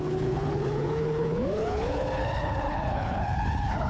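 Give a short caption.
FPV racing drone's electric motors whining.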